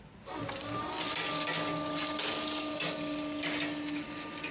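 Railway level-crossing equipment starting up: a steady humming tone begins suddenly about half a second in and holds. Several irregular metallic clanks sound over it.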